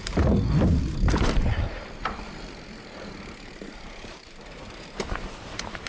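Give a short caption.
Mountain bike being ridden over rough dirt trail.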